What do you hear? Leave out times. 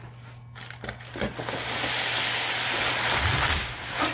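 Cardboard and plastic air-cushion packing scraping and rustling as an inner box is slid out of a large cardboard shipping box. There are scattered clicks.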